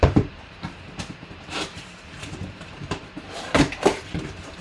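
Cardboard shipping box being handled and its flaps pulled open: a series of sharp knocks, thuds and scrapes of cardboard, the loudest a pair just after the start and another pair near the end.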